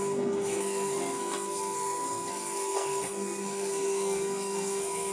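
Electric tyre buffing machine, driven by a three-phase motor, running steadily with its rasp head scraping the rubber of a truck tyre as it turns: an even machine hum under a high hiss.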